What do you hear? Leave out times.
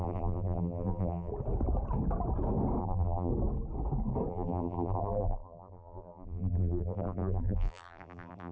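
Muffled underwater rumble and gurgling of water around a submerged camera.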